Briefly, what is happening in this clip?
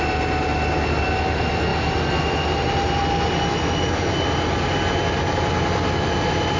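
BL class diesel-electric locomotive with an EMD 16-645 turbocharged two-stroke engine, working under load as it gets a train of empty grain wagons under way. Steady heavy engine noise.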